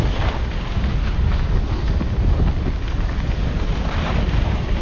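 Wind buffeting the microphone of a moving skier: a heavy, steady low rumble. Above it runs the hiss of skis sliding over the snow, swelling briefly near the start and again about four seconds in, as the skis carve or scrape.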